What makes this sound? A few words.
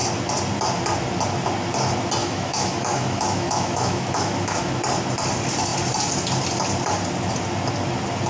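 spoon stirring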